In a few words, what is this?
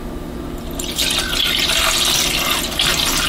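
pouring water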